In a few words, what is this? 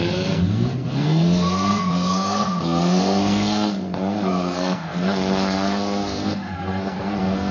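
drift car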